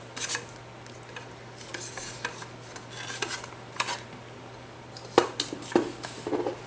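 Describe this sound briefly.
Hands handling a small black shadow-box coin bank on a tabletop: irregular light clicks, taps and brief rubbing as a glued cardstock bunny cut-out is pressed into the frame.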